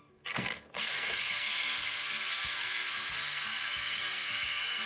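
Clicks as the toast is pushed down into a Hello Kitty toy toaster, then a steady hiss for about four seconds: the toy's toasting sound while the toast is down.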